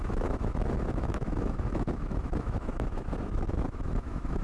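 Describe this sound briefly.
2022 Kawasaki KLR 650's single-cylinder four-stroke engine running under way through a Lexx MXe slip-on exhaust, with wind rumbling on the microphone.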